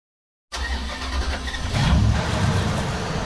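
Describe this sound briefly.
Silence.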